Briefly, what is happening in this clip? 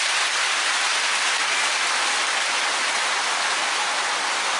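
Wind rustling through tree leaves.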